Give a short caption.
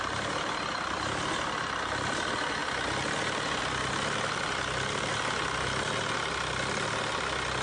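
A large engine idling steadily, with a regular low pulse.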